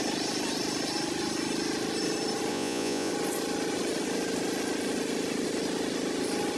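Steady low engine hum, unchanging throughout, as from an idling motor.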